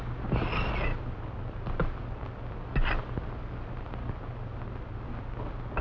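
Steady hum and hiss of an old film soundtrack, with a few scattered light clicks and knocks, the loudest about two and a half seconds in.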